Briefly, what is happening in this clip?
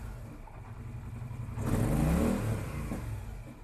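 2017 Polaris Sportsman 850 SP's 850cc fuel-injected twin-cylinder engine running at idle.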